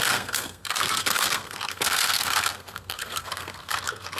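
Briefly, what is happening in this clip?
Hard plastic toys clattering and rustling against each other as they are rummaged through in a plastic basket, in two long stretches.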